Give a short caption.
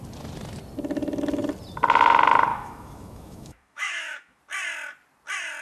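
A run of bird recordings.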